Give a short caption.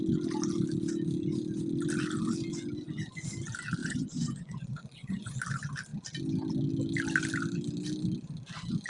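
Soaked lentils being scooped by hand out of a bowl of water, water dripping and splashing back into the bowl.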